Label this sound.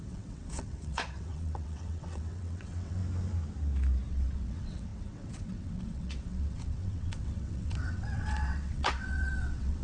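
knife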